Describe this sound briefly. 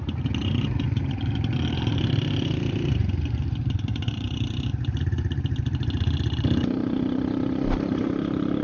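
Motorcycle engines running steadily.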